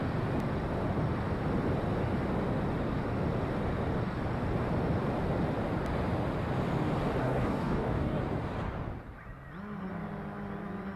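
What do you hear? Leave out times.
Wind rushing over a wing-mounted onboard camera, with the FoxTech H-Wing VTOL's electric motors and propellers running in fast forward flight.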